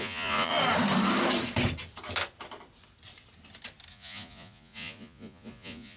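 Handling noise from a leather car seat being worked on: a loud rustling scrape lasting about a second and a half, then a sharp click, then lighter rustles and taps as a hand smooths the seat cushion's leather cover.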